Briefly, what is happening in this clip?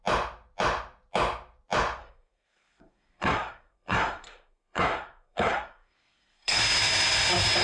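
Hammer driving nails through a clinker dinghy's wooden garboard plank into the ribs.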